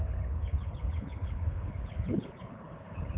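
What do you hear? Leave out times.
Distant CFM56 jet engines of a Boeing 737-800 on its takeoff run.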